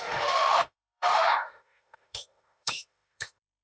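Short bursts of audience cheering and applause that cut off abruptly, followed by a few scattered single hand claps.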